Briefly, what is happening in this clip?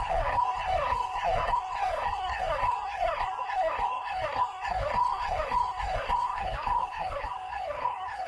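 Ambulance siren in a fast yelp.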